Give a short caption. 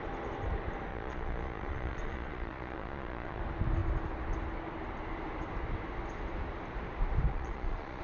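Stadler FLIRT diesel-electric train running away into the distance: a steady rumble and hum with a faint tone that fades out. A few low thumps come and go.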